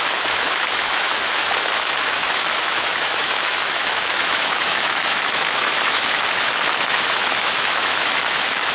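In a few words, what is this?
rain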